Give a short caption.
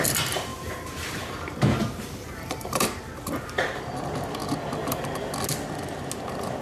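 Handling noise of a duplex wall receptacle and the stiff aluminum wires screwed to it: scattered small metallic clicks and taps with light rubbing between them.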